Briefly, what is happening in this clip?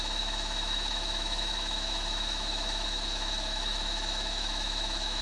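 Turbocharged four-cylinder car engine idling steadily on its first start-up, with a steady high whine over the running.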